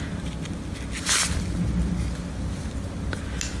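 Handling noise from fitting a metal piping tip and coupler onto a piping bag: a short rustle of the bag about one and a half seconds in, then a few sharp clicks near the end.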